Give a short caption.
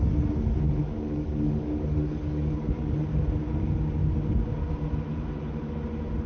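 A vehicle engine running at a steady speed.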